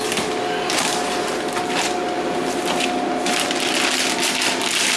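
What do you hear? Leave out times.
Gloved hands kneading and crumbling blue corn masa in a plastic-lined tub: a dense, continuous crunching and rustling of dough and plastic liner. A steady machine hum runs underneath.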